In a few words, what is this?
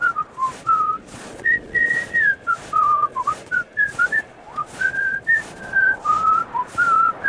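whistling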